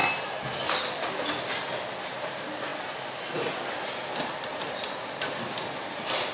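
Metal ladle and utensils clinking and knocking against ceramic bowls and a steel stock pot: a handful of separate sharp clinks over a steady background noise.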